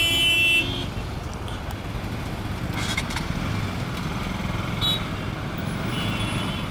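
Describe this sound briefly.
Stop-and-go city traffic: motorcycle and car engines running at low speed in a jam.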